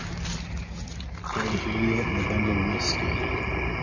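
A quiet single-sideband voice from the Icom IC-705 transceiver's speaker on the 40-metre band, thin and hissy with no treble. It begins about one and a half seconds in: a distant station answering the call.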